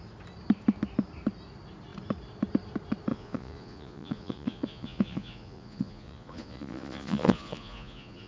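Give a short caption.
Quail pecking seed off cardboard: clusters of sharp, quick taps.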